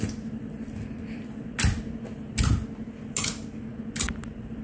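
Clear Elmer's glue slime pressed and poked with fingertips, giving about five separate sharp clicks and pops, spaced irregularly.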